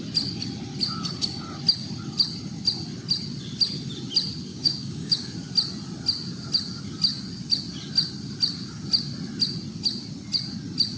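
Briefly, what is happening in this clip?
A live cricket chirping steadily.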